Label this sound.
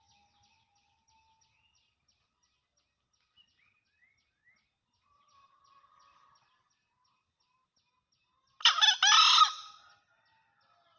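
junglefowl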